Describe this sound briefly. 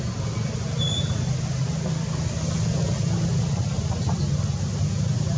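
Steady, loud low rumble throughout.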